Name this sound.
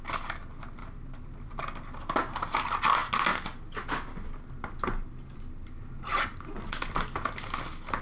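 card packaging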